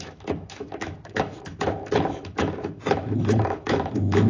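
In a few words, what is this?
door stop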